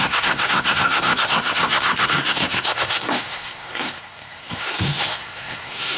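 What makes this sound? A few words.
hand saw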